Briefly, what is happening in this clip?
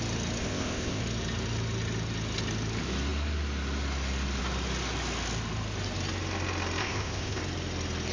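Suzuki Samurai 4x4 engine running as it drives through snow.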